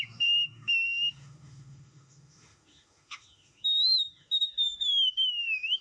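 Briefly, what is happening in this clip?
Oriental magpie-robin singing.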